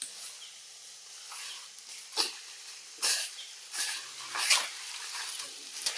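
Baby macaque in leafy branches, making four short, sharp hissing sounds about a second apart, starting about halfway in; the last is the loudest.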